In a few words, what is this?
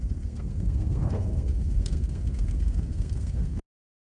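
ambient noise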